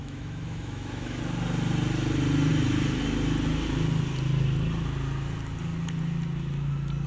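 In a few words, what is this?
engine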